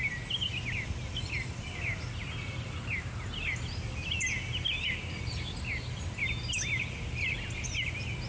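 Birds chirping: a busy stream of short, quick, downward-sliding chirps, over a low steady rumble.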